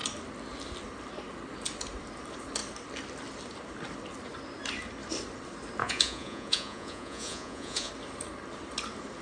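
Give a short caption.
Close-miked mukbang eating sounds: chewing and mouthfuls of rice and chicken curry, with frequent short, sharp smacks and clicks at an irregular pace over a steady faint hiss.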